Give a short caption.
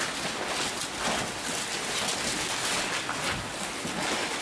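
Bible pages being leafed through, a soft rustling over room noise.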